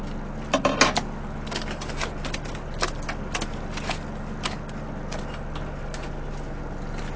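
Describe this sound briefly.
A fishing boat's machinery hums steadily, with scattered sharp knocks and clatter on deck, about eight of them spread across the stretch.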